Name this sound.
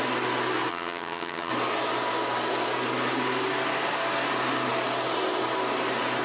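vacuum cleaner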